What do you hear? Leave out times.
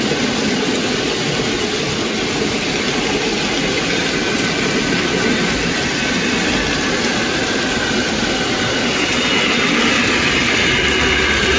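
N gauge model train running on the layout track.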